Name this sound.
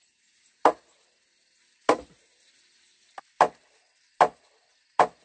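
wood striking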